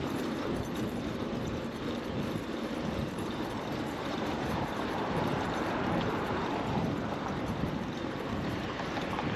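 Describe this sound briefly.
Rush-hour city street traffic heard from a moving bicycle: cars and other vehicles running past in a steady wash of noise, with an irregular low rumble and buffeting underneath.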